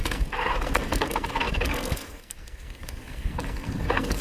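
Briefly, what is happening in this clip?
Knolly Fugitive mountain bike clattering down a rough dirt trail at speed: a dense, irregular run of knocks and clicks from the tyres, frame and drivetrain over roots and rocks, over a constant low rumble.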